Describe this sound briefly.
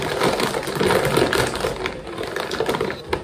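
Plastic potato-chip bag crinkling as a hand rummages in it, with chips crunching as they are chewed.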